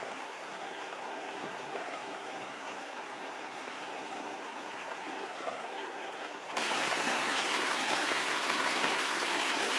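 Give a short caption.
Shallow stream running over rocks in small rapids: a steady rushing and gurgling of water.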